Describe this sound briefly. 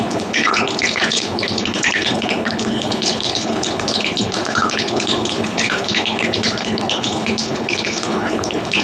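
Hot oil in a kadhai sizzling with irregular crackles and pops as paneer patties deep-fry in it.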